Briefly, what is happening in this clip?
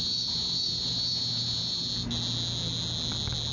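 Hieroglyphic cicada (Neotibicen hieroglyphicus) singing.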